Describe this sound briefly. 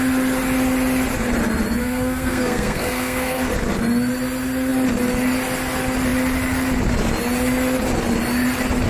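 Black & Decker GrassHog 800 W electric string trimmer running with a steady high hum.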